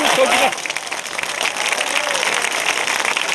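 A crowd of voices talking and calling out over one another, then, from about half a second in, a crowd applauding steadily.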